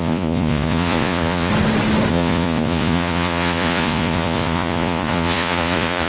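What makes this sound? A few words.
surf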